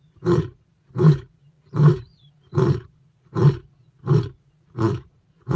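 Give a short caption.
Male lion roaring.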